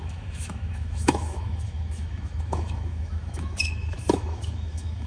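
Tennis rally on an outdoor hard court: the ball is struck with rackets about every one and a half seconds, five times, with softer ball bounces between. A short squeak comes just past the middle, over a steady low hum.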